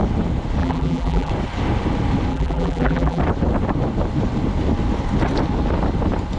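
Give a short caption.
Wind buffeting the microphone of a camera carried on a racing bicycle at speed: a loud, steady low rush.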